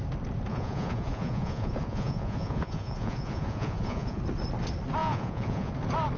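Wheeled dog-sled cart rolling fast over a gravel road behind a running sled-dog team, a steady low rumble. From about five seconds in, short rising-and-falling squeaks repeat about three times a second.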